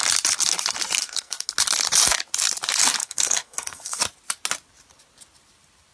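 Trading-card pack wrapper being torn open and crinkled: dense crackling rustles through the first three and a half seconds, the loudest rip a little past two seconds in, then a few scattered crinkles before it goes still.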